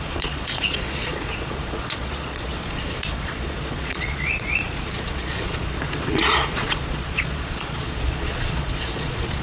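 Insects droning steadily at a high pitch, with sharp clicks and smacks from a man eating grilled frog by hand scattered throughout. A few faint bird chirps come about halfway through.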